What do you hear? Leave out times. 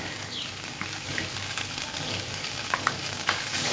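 Onion-spice masala sizzling faintly in a non-stick wok.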